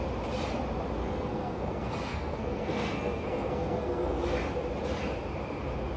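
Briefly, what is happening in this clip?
SkyTrain Mark II train approaching and passing close by.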